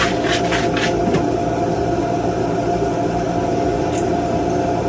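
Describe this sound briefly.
Steady, loud machine hum with a fixed tone, engine-like and echoing in the food trailer's metal interior, from the trailer's running equipment.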